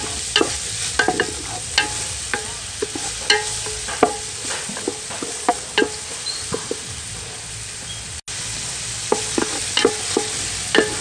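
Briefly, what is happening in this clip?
Chopped shallots and garlic sizzling in hot oil in a metal pot, stirred with a wooden spoon that knocks against the pot in irregular clacks, some with a short metallic ring.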